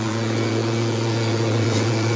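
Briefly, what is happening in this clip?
A vacuum cleaner running steadily as its wand cleans inside a cabinet.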